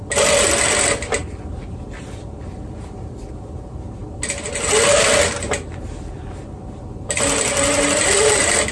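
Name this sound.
sewing machine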